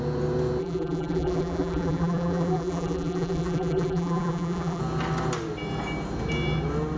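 Caterpillar forklift engine running steadily as it sets down a load of aluminum coils, with a few knocks about five seconds in. The engine dips and picks up again, and short repeated high beeps like a reversing alarm start near the end.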